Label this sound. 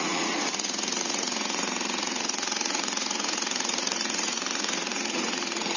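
jackhammer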